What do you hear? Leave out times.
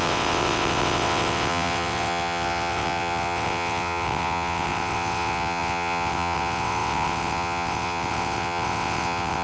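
Wood-Mizer LT35 portable bandsaw mill's 25 hp gas engine running steadily while the mill works a walnut log.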